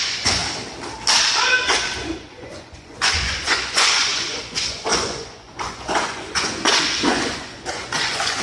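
Hockey sticks, puck and rink boards during inline hockey play, giving a string of irregular sharp clacks and thuds that echo in the hall.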